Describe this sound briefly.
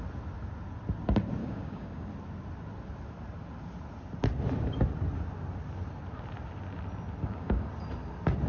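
Aerial firework shells bursting in a display.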